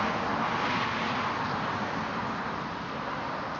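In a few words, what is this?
vehicle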